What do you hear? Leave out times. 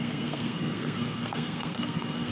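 Brindle pit bull gnawing and chewing on an object in its mouth: scattered small clicks and crunches over a steady low hum.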